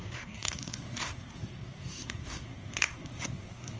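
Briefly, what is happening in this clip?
Pale slime being squeezed, folded and stretched between the hands, giving off irregular sharp pops and crackles.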